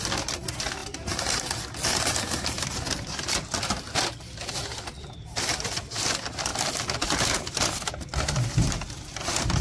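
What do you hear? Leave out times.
Newspaper sheets rustling and crinkling in irregular bursts as they are handled and folded.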